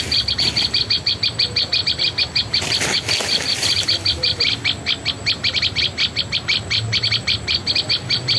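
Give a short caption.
Recorded bird call played from a small MP3 player as a lure for bird-liming.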